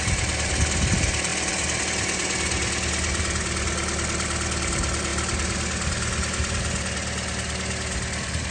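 Toyota Corolla four-cylinder engine running at a steady idle, heard close up under the open hood. The engine has low compression in all four cylinders, which the mechanic puts down to a failed head gasket.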